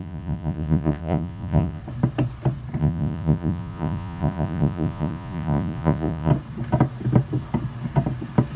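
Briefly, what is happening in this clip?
Hand-cranked Brother Standard drum carder turning with fine carding cloth, wool feeding through its drums with a rapid, uneven ticking and rubbing.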